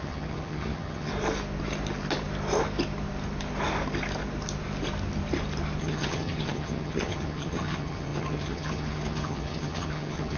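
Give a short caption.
Close-up eating sounds: chewing a mouthful of noodles, with scattered sharp clicks of a metal fork against the plate as the noodles are twirled.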